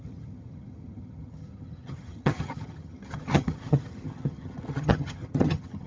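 A quiet room, then from about two and a half seconds in a run of about a dozen short, sharp knocks and clicks of hard objects being set down or handled, irregularly spaced over some three seconds.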